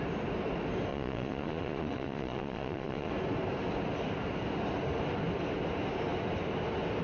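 Steady running noise of a New York City subway train moving through a tunnel, heard from inside the rear car, wheels on rail with a brief knock just after the start.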